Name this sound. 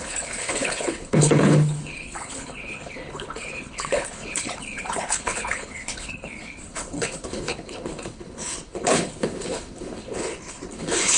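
pouring water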